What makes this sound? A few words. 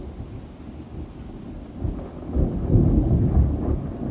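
thunder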